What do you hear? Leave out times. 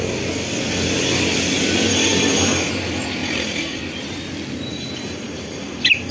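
Hill blue flycatcher singing in a fluting whistle.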